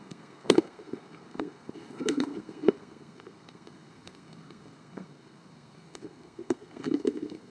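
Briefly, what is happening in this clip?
Phone handling noise: scattered sharp knocks and rustles as the phone is held and moved.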